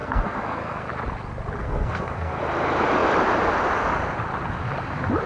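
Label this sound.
waves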